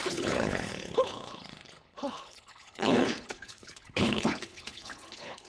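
A man's strained, pitched cry trailing off at the start, then wet farting and splashing into a toilet bowl in several separate bursts.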